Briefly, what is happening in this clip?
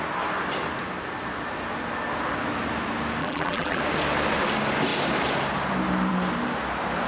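Steady city road traffic: cars, trucks and buses running, with engine hum that comes and goes and several swells in loudness as vehicles pass.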